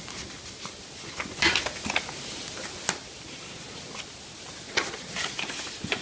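A folded sheet of A4 office paper being handled and creased by hand: a few crisp paper crackles and clicks, the sharpest about one and a half seconds in, with faint rustling around five seconds in.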